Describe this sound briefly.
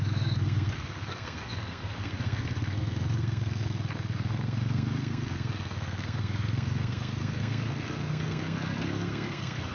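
Road traffic: vehicle engines running as cars and trucks pass.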